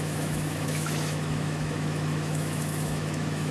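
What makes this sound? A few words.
hum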